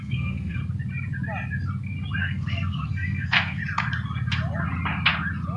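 Birds chirping in the background, many short quick notes over a low steady rumble, with a few sharp clicks in the second half.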